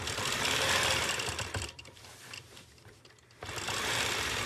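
Longarm quilting machine stitching, running for about two seconds, stopping briefly, then stitching again, as the needle is guided along an acrylic circle ruler.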